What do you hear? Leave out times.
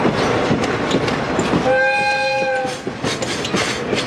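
KD55 diesel locomotive running steadily as it draws near hauling a train of tank cars, its engine growing louder as it passes.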